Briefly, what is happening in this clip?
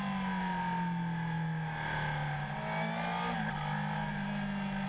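Honda CBR1000RR Fireblade's inline-four engine heard from onboard while lapping a racetrack, the revs rising and falling several times as the bike accelerates and brakes.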